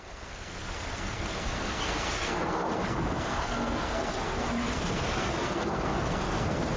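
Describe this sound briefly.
Heavy, torrential rain pouring steadily, with thunder rumbling low underneath.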